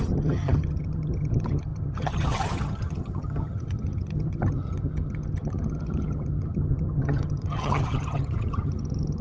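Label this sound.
wind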